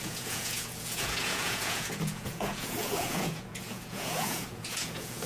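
Cardboard box and its plastic wrap being handled and opened: rubbing and scraping, heaviest in the first half, with a few light knocks.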